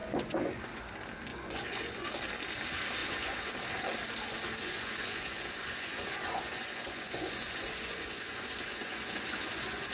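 Chopped tomato and fried onion sizzling in hot oil in a kadai, stirred with a spatula. A knock comes right at the start, and about two seconds in the sizzle rises to a steady high hiss that holds.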